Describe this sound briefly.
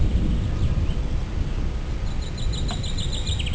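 Songbirds singing.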